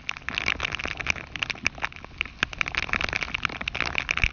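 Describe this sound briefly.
Torrential thunderstorm rain pelting a kayak and the river surface: a steady, dense hiss of rain with a thick patter of close drop impacts.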